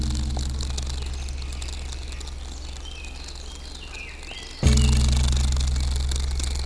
Sierakow Landscape Park, building at the lake beach - metal bar
There is an desolated building at the beach in the landscape park in Sierakow. At the side of it there used to be a big double wing door. The frame is still there, all rusted, bent and loose. When kicked it makes a bell/gong like sound as well as long, vibrant sound - almost like a cricket. (roland r-07)
1 May 2019, 12:45